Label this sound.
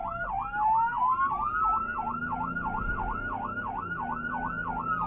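siren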